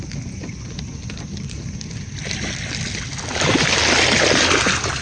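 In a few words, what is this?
duck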